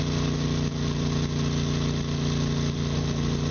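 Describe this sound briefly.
Ducati Monster 620's air-cooled L-twin engine running at road speed, heard close up with wind noise.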